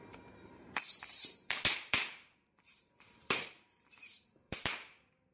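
Firecrackers going off: after a low background din, a run of sharp, irregular bangs starts about a second in, some in quick pairs, and falls away to a lull near the end.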